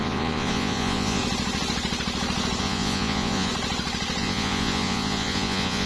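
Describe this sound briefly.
Stationary single-cylinder diesel engine running steadily, driving a large circular saw blade as it rips lengthwise through a waru log.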